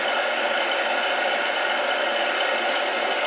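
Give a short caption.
APMT 1003 indexable carbide end mill on a CNC mill, taking a finishing pass in steel at a slow 77 mm/min feed. A loud, steady cutting whir with many fine whining tones.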